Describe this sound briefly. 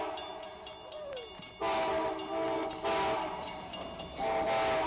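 Grade-crossing bell ringing in a steady rapid tick while an Amtrak diesel passenger train's horn sounds several loud blasts.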